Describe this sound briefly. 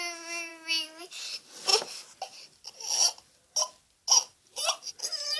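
A high, whiny baby-like crying voice: a long wail held on one pitch early on.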